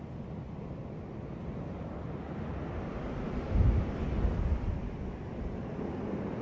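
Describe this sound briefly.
Ocean surf breaking and washing in, the wash swelling and ebbing slowly.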